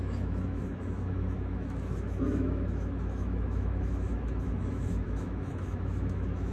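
Pencil lead scratching faintly on paper in short, irregular strokes as a figure is sketched.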